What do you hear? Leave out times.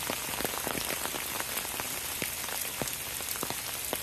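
Steady rain falling.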